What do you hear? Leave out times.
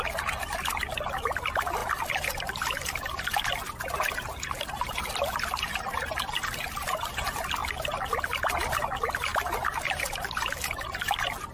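A thin stream of water splashing steadily onto plastic toy vehicles and the wet floor around them.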